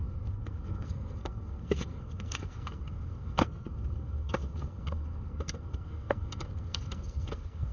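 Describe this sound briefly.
Scattered light clicks and taps from a gloved hand and tools working at the underside of a car, over a steady low rumble.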